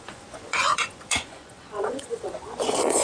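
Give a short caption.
A spoon clinking and scraping in a bowl as food is scooped up, in several short clatters.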